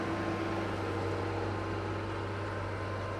Saint James Lake draining with machines